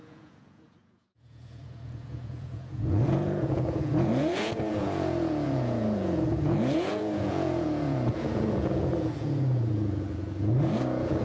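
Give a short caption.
Porsche Panamera Turbo's twin-turbo V8, breathing through a TechArt aftermarket exhaust, revved repeatedly while standing still. About seven quick blips climb and fall back in pitch, with the engine idling between them.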